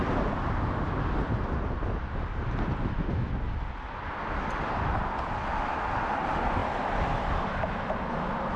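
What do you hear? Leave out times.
Street noise of a city walk: steady road traffic rumble.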